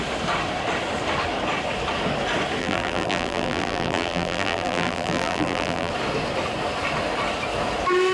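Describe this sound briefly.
A train rolling past.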